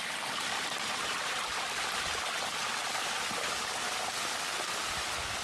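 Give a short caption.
Whole walleye deep-frying in a wok of hot oil.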